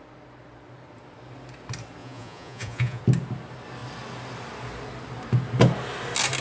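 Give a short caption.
Handling sounds of a Xiaomi Mi 8 smartphone being worked over a silicone repair mat: a few sharp clicks and knocks.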